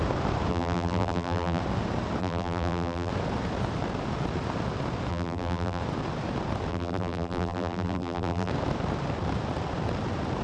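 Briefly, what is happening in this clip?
Steady wind rush and road noise from a vehicle driving at about 70 to 80 km/h, with wind buffeting the microphone. No engine note stands out.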